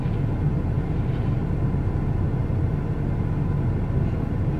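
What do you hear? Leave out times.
Steady low engine rumble heard from inside a stopped car's cabin, even in level throughout.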